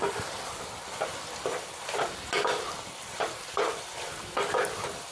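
Wooden spatula stirring drumstick pieces, onion and tomato with spice powders in a nonstick pan, scraping and knocking against the pan at irregular intervals over a faint frying sizzle.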